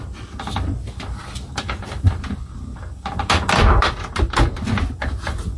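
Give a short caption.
Hand screwdriver and screws being worked into an RV roof vent fan's plastic housing and trim: an irregular run of clicks, knocks and scrapes.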